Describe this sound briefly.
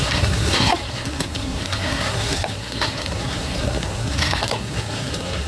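Hands crumbling dry, gritty sand-cement over a low rumble.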